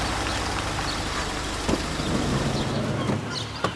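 Mercedes-Benz Vito van and the cars behind it rolling up slowly on a paved driveway: a steady low engine rumble with tyre noise on the paving stones. A sharp click near the end as the sound drops away.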